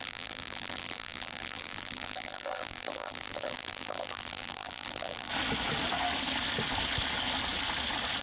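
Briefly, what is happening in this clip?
Metal spoon scraping and clinking against a metal frying pan as fried chicken is spooned out onto a plate.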